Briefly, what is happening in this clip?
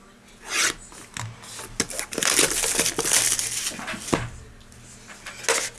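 A cardboard trading-card hobby box being handled and opened.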